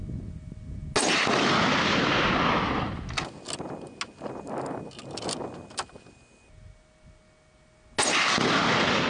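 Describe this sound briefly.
Fully suppressed .50 BMG sniper rifle firing subsonic rounds.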